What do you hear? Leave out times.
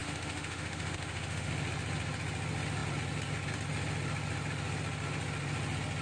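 Log band sawmill running steadily while it saws a teak log, a constant low machine hum with the hiss of the blade.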